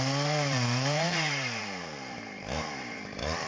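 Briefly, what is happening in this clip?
Two-stroke chainsaw running at a low, steady speed.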